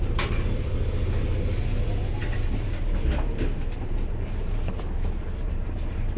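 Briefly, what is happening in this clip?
Mercedes-Benz O 405 N city bus running with a steady low engine and road rumble.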